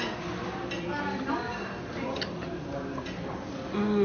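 Restaurant dining-room background: indistinct voices, with a few sharp clicks of cutlery and dishes.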